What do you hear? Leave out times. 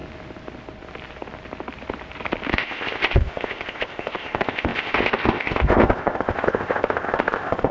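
Many horses galloping, a dense clatter of hooves, with a few sharp shots standing out from it at scattered moments.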